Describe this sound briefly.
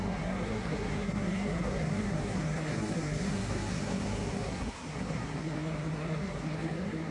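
Diesel engine of heavy farm machinery running steadily.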